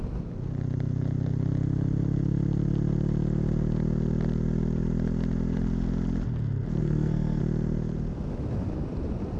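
2013 Honda CB500X's 471 cc parallel-twin engine pulling steadily through its Staintune exhaust, its note slowly rising, with a short break in the note about six and a half seconds in. Wind and road noise run underneath.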